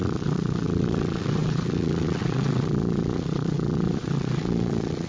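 Scottish Fold cat purring close to the microphone, a steady low purr that pulses in even segments about twice a second.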